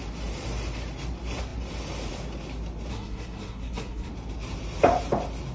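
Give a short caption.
Loose Tahitian pearls pushed and rolled across a tabletop with wooden sticks: a steady rubbing and scraping.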